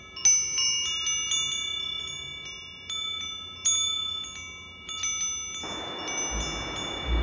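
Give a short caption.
Chimes ringing: a handful of fixed bell-like notes struck at uneven moments, each ringing on and overlapping the others.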